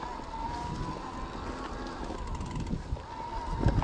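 ToSeven DM01 mid-drive e-bike motor whining steadily under pedal assist as the bike rides over rough dirt, with wind buffeting the microphone. A few knocks from bumps in the trail near the end.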